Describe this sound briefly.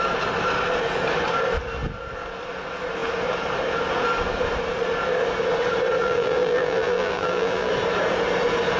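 Model train running on plastic track: the locomotive's small electric motor whines steadily over the running noise of the wheels.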